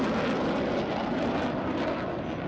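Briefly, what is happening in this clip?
Twin General Electric F414 turbofan engines of a Boeing F/A-18F Super Hornet: loud, steady jet noise that slowly fades as the jet flies away.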